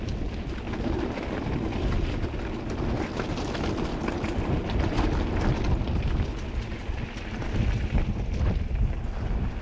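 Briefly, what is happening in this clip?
Wind buffeting an action camera's microphone while an e-mountain bike rides a rough trail: a continuous low rumble with dense clicks and rattles from the tyres and bike over stones.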